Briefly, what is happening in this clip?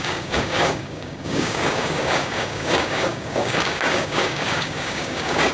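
Bubble wrap trampled under Birkenstock sandals: the plastic crinkles and crackles with each step, and a few bubbles burst in sharp, louder pops.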